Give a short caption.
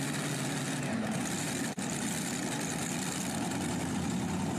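Super modified pulling tractor's multiple supercharged engines at full throttle under load, pulling a weight sled.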